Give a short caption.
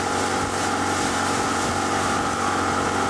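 Outboard motor running steadily at speed, with the rushing water of the boat's wake.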